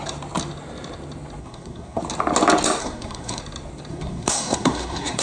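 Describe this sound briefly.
A small metal chisel prying and scraping at plastic snap-fit tabs inside a Bruder toy telehandler's hollow plastic body as the last tab is worked free.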